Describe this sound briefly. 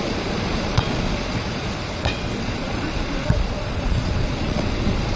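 A volleyball being struck by players' hands and forearms during a beach volleyball rally.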